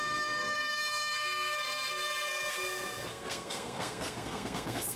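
Pakistan Railways diesel locomotive sounding its horn, a steady chord held for about four seconds, then the train rumbling past with its wheels clattering on the rails.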